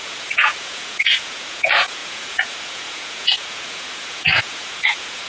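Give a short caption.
Computer keyboard being typed on.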